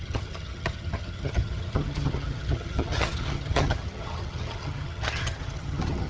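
Irregular sharp knocks and cracks over a steady low rumble, dropping off suddenly at the end.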